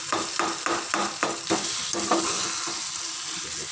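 Metal spatula stirring and scraping roasted eggplant bharta that is sizzling in oil in a steel pan, with quick strokes about three or four a second for the first couple of seconds, then fewer.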